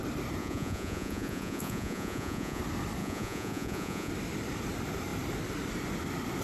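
Steady rush of a river spilling over rock slabs in small white-water rapids, with a low wind rumble on the microphone.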